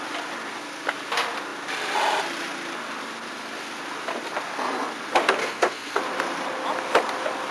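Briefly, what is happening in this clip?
Scattered knocks and bangs from carpentry work on a house's wooden upper-storey framing, over a steady outdoor hiss.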